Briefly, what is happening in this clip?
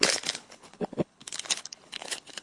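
Plastic blind-bag packet of Yokai Watch medals being crinkled and torn open by hand, in several short bursts of crackling with pauses between them.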